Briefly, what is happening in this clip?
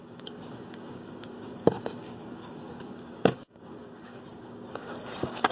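Cardboard box being handled while a twisted cord is pulled through holes in its sides: scraping and scratching.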